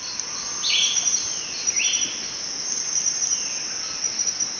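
Tropical rainforest ambience fading in: a steady high-pitched insect chorus with pulsing trills, and a call that drops in pitch, repeated about once a second.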